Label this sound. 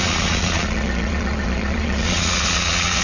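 angle grinder chainsaw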